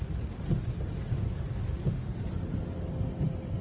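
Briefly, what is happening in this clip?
Steady low rumble inside a car cabin as it moves through heavy rain and floodwater, with small irregular knocks.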